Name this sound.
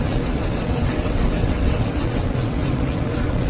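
paintbrush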